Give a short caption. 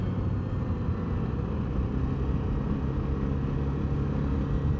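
Access Shade 850 Xtreme quad's engine running steadily on the road, mixed with wind rushing over a helmet-mounted microphone.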